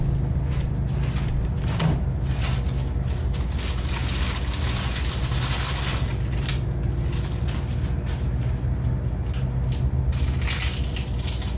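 Plastic bag crinkling and rustling in several spells, with a knock about one and a half seconds in, over a steady low hum.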